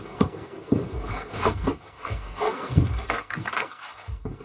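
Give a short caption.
Irregular knocks, scrapes and rustling as packaged items are handled and pushed into place in a cardboard packing box.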